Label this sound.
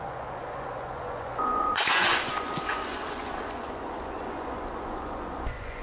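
air rifle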